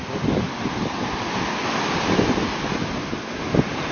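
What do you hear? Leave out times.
Sea surf breaking and washing up onto a sandy beach, a steady rushing hiss, with wind buffeting the microphone in low gusty rumbles.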